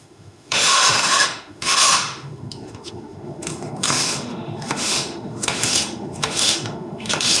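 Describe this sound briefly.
Kitchen knife chopping green pepper on a plastic cutting board.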